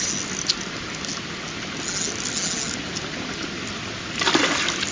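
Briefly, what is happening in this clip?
Water splashing and trickling at the surface as a hooked trout is played on a spinning rod.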